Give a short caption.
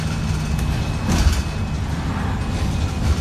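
Inside an ADL Enviro350H hybrid bus under way: the engine and drivetrain drone steadily, shifting in pitch.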